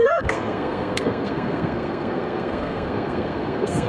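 Steady rushing wash of surf at the beach. It opens with a brief high two-note vocal sound.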